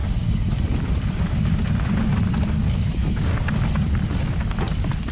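Wind rumbling heavily on the microphone as a mountain bike rides down a dirt trail, with scattered irregular clicks and rattles from the tyres and bike over the ground.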